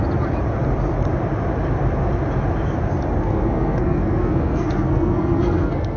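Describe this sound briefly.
Jet airliner cabin noise in flight: a steady low rumble of engines and airflow.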